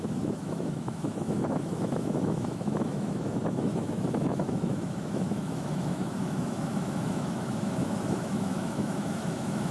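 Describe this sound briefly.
Car ferry Nissos Mykonos departing under power: a steady low churning of its engines and propeller wash, with wind buffeting the microphone.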